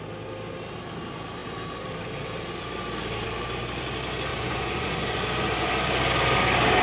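Massey Ferguson 7480 tractor's six-cylinder diesel engine running steadily as the tractor drives up and passes close by; it sets in suddenly a moment in and grows steadily louder to its peak near the end.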